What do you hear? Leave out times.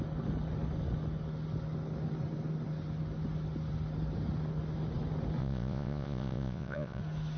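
Small motorboat's engine running steadily at one pitch over a low rumble, with wind buffeting the microphone.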